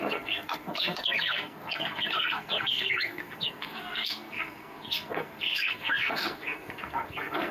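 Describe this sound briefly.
Pet budgerigar chattering in a near-continuous run of quick chirps and warbles, with scattered sharp clicks mixed in.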